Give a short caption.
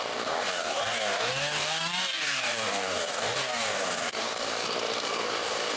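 Two-stroke gas chainsaw running, revved up and down so its pitch dips and climbs repeatedly.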